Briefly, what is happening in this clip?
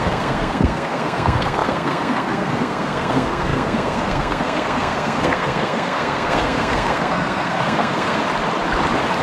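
Small snow-bordered mountain stream rushing steadily, close to the microphone.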